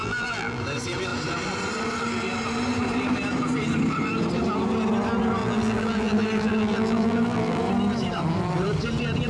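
Several bilcross race cars' engines running hard in a pack on a dirt track, their pitch rising and falling as they rev and change gear.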